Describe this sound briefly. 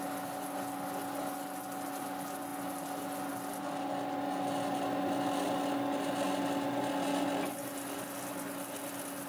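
Metallographic grinding-polishing machine running wet: the platen spins silicon-carbide paper (#2400 grit) under a sample holder with water flowing, giving a steady motor hum and wet grinding hiss.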